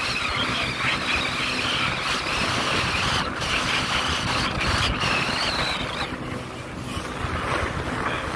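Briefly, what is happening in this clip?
Boat motor running steadily under way.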